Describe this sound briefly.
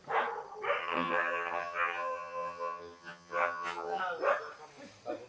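A dog barking in short bursts again and again, mixed with men's voices.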